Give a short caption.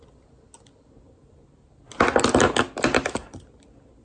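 Plastic pens and pencils being handled close up: irregular clicks and clacks as they knock together and against the table, along with rustling of the cloth pencil case. The sounds come in bursts with short silent gaps between.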